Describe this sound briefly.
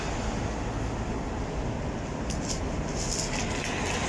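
Steady background road-traffic rumble, with a few brief paper rustles and clicks from eating.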